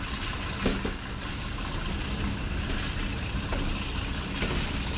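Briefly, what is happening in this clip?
Pakistan Railways HPU-20 diesel-electric locomotive's engine chugging, with the steady rumble and rattle of the train.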